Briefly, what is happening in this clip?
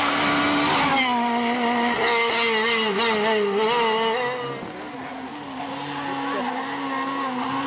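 Renault Clio R3 rally cars' 2.0-litre four-cylinder engines at full throttle, revving high through gear changes.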